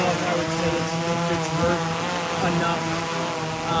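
DJI Matrice 4T quadcopter hovering close by on its standard propellers: a steady hum made of several tones, the pitch wavering slightly as the rotors hold the drone in place.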